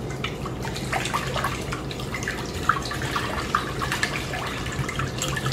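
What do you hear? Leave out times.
Wire whisk beating a thin liquid batter of eggs, milk and melted butter in a glass bowl: faint, quick, irregular clicks of the wires against the glass with light sloshing of the liquid.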